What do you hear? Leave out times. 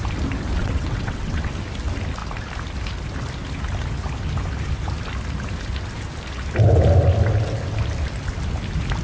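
Steady rain with thunder.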